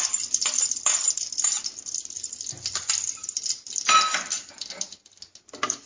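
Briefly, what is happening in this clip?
A metal spoon scraping and clinking against a small steel pot as ghee is spooned into a pan of hot oil.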